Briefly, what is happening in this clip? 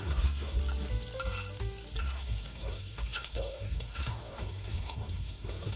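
Ginger, garlic and onion sizzling and crackling as they sauté in hot oil in a stainless steel pot, stirred with a metal ladle.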